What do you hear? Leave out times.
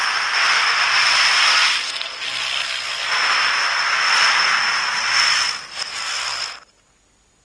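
Thousands of dominoes toppling row after row in a large domino field.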